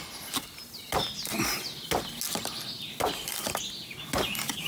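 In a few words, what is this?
knife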